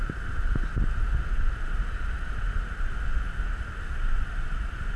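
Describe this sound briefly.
Steady low rumble of wind and surf on the camera microphone, with a constant faint high whine and scattered small clicks and taps.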